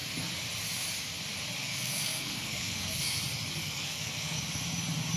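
Outdoor street ambience: a steady hiss with a low engine hum that grows slightly louder toward the end.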